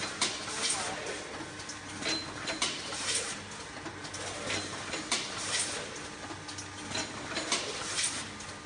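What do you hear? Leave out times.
Rotary premade-pouch packing machine running.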